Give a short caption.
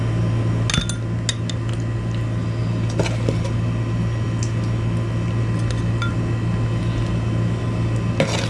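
A few scattered clinks of utensils against pots and dishes over a steady low hum.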